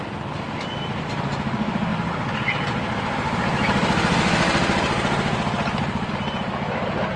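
Miniature railway locomotive running past with a steady, fast, even beat that grows louder to about halfway and then fades away, with a few short high squeaks.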